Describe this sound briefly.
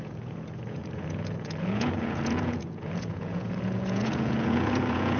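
Cordless drill running, its motor pitch stepping up a couple of times.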